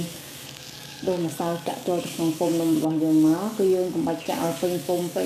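Rice-flour and coconut batter sizzling as it is ladled into the wells of a hot, oiled num krok pan, with a steady hiss under a woman's spoken narration.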